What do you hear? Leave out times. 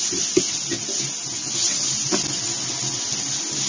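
Pork slices sizzling in a nonstick frying pan, with a wooden spatula scraping and now and then knocking against the pan as the food is stirred.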